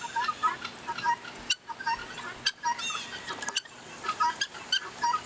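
A flock of helmeted guineafowl calling, many short overlapping calls from several birds at once, several a second.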